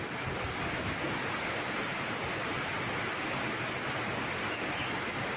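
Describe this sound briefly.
Heavy rain pouring down steadily on corrugated tin roofs, an even, unbroken hiss.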